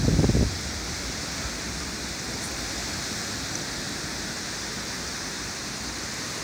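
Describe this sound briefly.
Big surf breaking and washing up a sand beach, a steady hiss of the sea.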